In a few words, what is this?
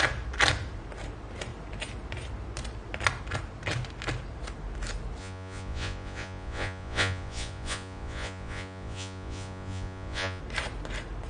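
crispy chicken skin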